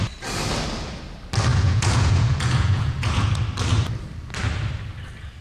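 Basketball bouncing on a hardwood gym floor: a thud about once a second, each ringing on briefly in the hall.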